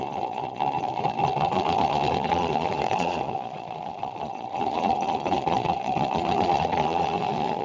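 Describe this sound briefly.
Engine of a small site dumper running steadily with a fast, even clatter.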